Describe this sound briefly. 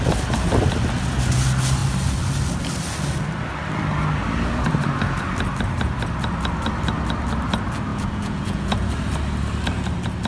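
A knife slicing red onion on a round wooden chopping board.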